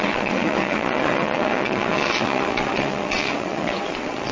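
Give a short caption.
Steady outdoor noise like distant traffic.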